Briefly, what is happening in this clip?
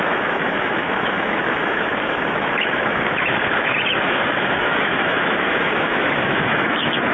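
Steady background hiss with a few short, high calls from small songbirds at a winter feeding spot.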